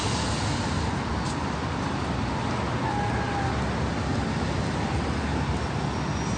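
Road traffic on a busy city street: a steady rumble of cars passing by.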